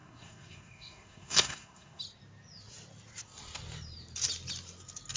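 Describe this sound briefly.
Handling noise as the stick-and-wire trap is held and turned: scattered light clicks and rustles.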